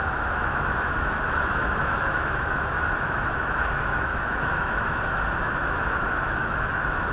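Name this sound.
ambient noise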